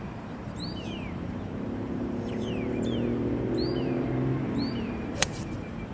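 A 5-iron striking a golf ball from fairway turf: one sharp crack about five seconds in. Birds call repeatedly with short falling chirps throughout, over a steady low hum.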